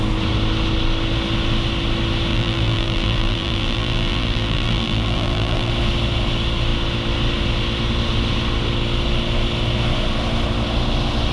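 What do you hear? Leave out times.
Motorcycle engine running at steady cruising speed with wind rushing over the microphone.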